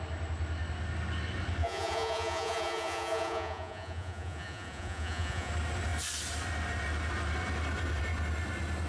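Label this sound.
passenger train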